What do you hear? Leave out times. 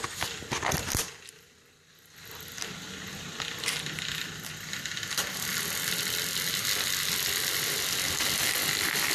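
Model diesel locomotives running on a model railroad: a rushing wheel-and-motor noise swells and fades as a unit passes close.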